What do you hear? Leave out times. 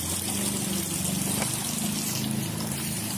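Floodwater rushing and swirling steadily around houses and a yard, a continuous rush of moving water.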